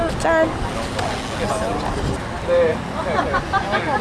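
Indistinct voices of people chatting nearby, heard in snatches over a steady low rumble of wind on the microphone.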